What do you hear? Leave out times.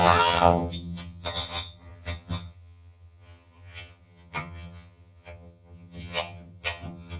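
Socket ratchet and wrench working bolts while the steering rack is being removed.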